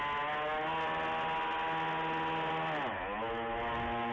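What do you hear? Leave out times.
A boat motor running steadily, its pitch wavering.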